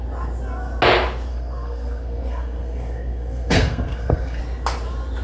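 Kitchen containers knocked and handled on a counter while seasoning: one sharp knock about half a second in, then a few lighter clicks and knocks in the second half, as spice bottles and a plastic bowl are picked up, opened and set down.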